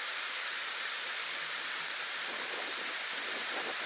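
Steady, even outdoor hiss with a few faint light clicks.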